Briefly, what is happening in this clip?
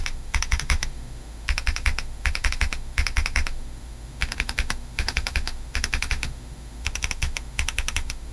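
Mechanical keyboard with Gazzew LT 65 g switches in an aluminium plate, fully foamed, with PBT Cherry-profile keycaps, being typed on fast and continuously.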